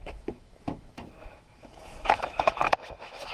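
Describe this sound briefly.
Handling noise on the camera: a nylon jacket rubbing and rustling against the microphone, with scattered clicks and knocks as the camera is moved around.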